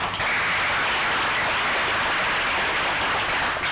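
Audience applauding loudly, dying away just before the end.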